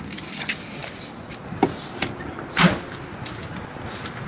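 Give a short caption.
Sharp mechanical clicks and knocks from pulling the hood release of a 2007 Audi A6.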